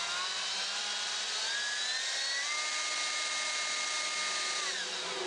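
DeWalt DCBL720P1 20V brushless handheld leaf blower running under its variable-speed trigger: a motor whine over rushing air climbs in pitch as it speeds up over the first few seconds, holds steady, then falls near the end as it winds down.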